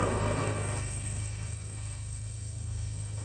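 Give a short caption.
Oxy-propane torch flame hissing steadily, set to a roughly neutral flame, as it heats a rusted steel nut.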